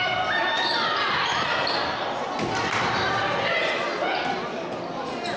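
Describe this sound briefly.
A basketball bouncing on a hardwood gym floor again and again during play, under the steady talk of spectators and players in a large gym.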